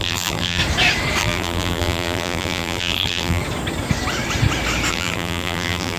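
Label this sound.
egret chick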